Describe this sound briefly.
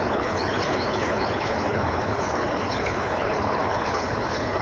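Outdoor pond ambience: small birds chirp throughout over a steady low background hum, and faint Canada goose calls come now and then.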